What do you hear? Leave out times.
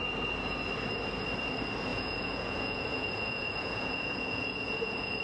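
Union Pacific double-stack intermodal freight cars rolling steadily across a steel truss bridge.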